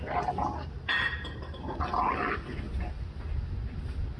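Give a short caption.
A borzoi and a Staffordshire bull terrier wrestling, with dog vocal sounds in several short bursts.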